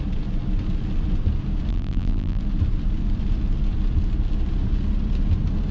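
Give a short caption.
Steady low rumble of a vehicle driving on rain-soaked pavement, heard from inside the cabin.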